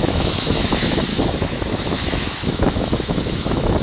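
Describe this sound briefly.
Strong wind buffeting the phone's microphone over rough sea waves breaking and splashing against a sea wall.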